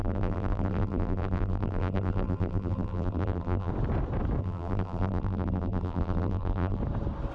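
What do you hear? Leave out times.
Wind buffeting the microphone and tyre rumble from an electric scooter riding along a road, with small knocks from bumps.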